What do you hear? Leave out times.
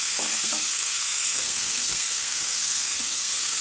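Hot oil in a steel kadai sizzling loudly the moment masala-marinated ban fish is tipped in, with a metal spatula scraping and stirring now and then.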